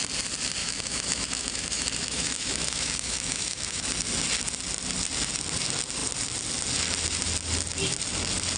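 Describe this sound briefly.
Stick (shielded metal arc) welding: the arc of a coated electrode crackling steadily as it burns along the weld joint.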